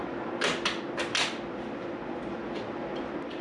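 Strut nuts clicking in a steel Unistrut channel as they are slid into position: four sharp clicks about a second in, over a steady background hum.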